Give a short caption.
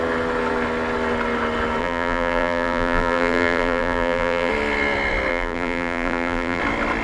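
Babetta 210 moped's small two-stroke single-cylinder engine running while riding a dirt track.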